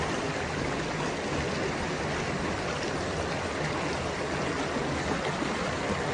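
Shallow stream flowing over rocks: a steady, even rush of water.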